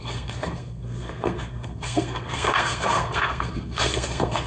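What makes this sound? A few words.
book pages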